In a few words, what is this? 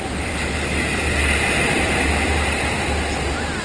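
wind and surf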